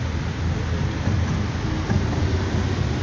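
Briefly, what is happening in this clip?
Steady outdoor background noise: a low rumble with hiss over it, picked up by a phone microphone.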